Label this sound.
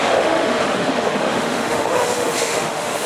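freight train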